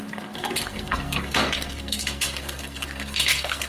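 Kitchen clinks and knocks over eggs frying in a pan on a gas stove, as a second egg is cracked into the pan. Near the end a glass lid clinks down onto the pan.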